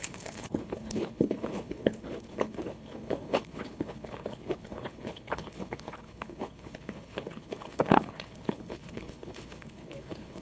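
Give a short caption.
Close-miked eating of Portuguese-style egg tarts: repeated bites with the flaky pastry shell crunching and crackling, and chewing between bites.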